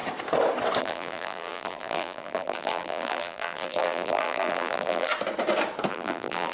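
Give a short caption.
A partwork pack being opened by hand: a busy run of crackles, rips and clicks from cardboard and a clear plastic blister tray.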